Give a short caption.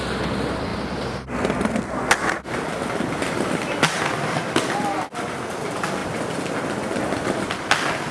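Skate wheels rolling hard over stone pavement and ledges.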